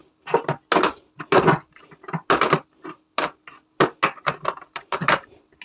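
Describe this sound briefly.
Metal food tins and glass jars set down one after another into a clear plastic storage bin: a long string of sharp knocks and clinks.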